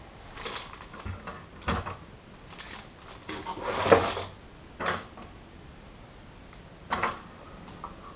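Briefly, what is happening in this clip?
A plastic packaging bag crinkling as it is opened and handled. After it is set down, there are scattered clicks and knocks while Wi-Fi antennas are fitted to the circuit board's connectors.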